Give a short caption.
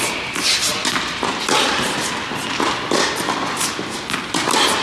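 Tennis ball struck hard by a racket in a baseline rally.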